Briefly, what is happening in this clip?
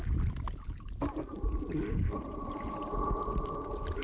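Muffled underwater water noise heard through a phone's microphone below the surface.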